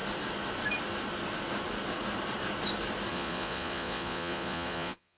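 A cricket chirping faintly in an even run of short high-pitched pulses, about five a second, over low room hiss; the chirping cuts off abruptly shortly before the end.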